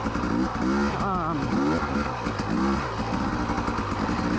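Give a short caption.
2020 Husqvarna TE300i's single-cylinder two-stroke engine running while ridden at low speed, its pitch rising and falling over and over with the throttle.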